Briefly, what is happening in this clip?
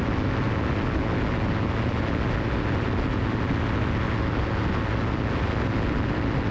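Aerolite 103 ultralight's engine and pusher propeller running steadily in level flight, with wind rushing over the microphone.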